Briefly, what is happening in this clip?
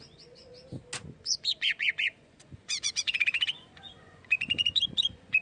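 Male greater green leafbird (cucak ijo) singing: a varied, continuous run of short rising whistled notes, fast trills and chattering phrases.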